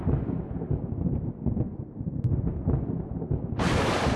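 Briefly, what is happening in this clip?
Thunder: a long rolling rumble that dies away.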